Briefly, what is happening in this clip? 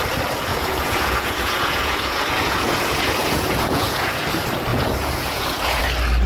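Lada Niva Legend's 1.7-litre four-cylinder engine pulling slowly in low range with the centre differential locked, on a wet, muddy dirt track, under a steady rushing noise from the tyres and the open window.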